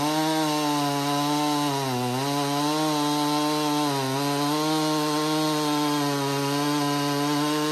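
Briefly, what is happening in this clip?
Two-stroke chainsaw held at full throttle under load through a long cut, its pitch dipping slightly as it bites.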